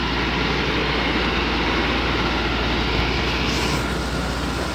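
Hino Dutro 4x4 dump truck's diesel engine running steadily under load as the truck drives through mud, carrying a full load of about 7–8 tons. The drone's higher hiss changes and the level dips slightly about four seconds in.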